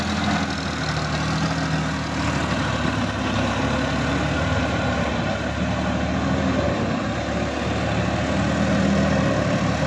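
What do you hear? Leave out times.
Sonalika DI-50 RX tractor's diesel engine running steadily under load as it pulls a rotary tiller through a flooded paddy field.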